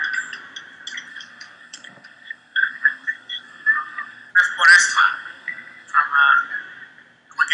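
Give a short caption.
A muffled, thin, narrow-band broadcast commentator's voice comes in broken stretches, with the words unclear. It stops and starts abruptly several times.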